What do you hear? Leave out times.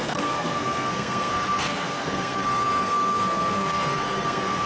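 Steel mill machinery noise: a steady mechanical din with a high, steady whine, broken by a few sharp metallic knocks.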